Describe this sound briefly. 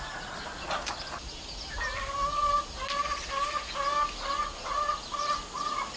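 A bird calling.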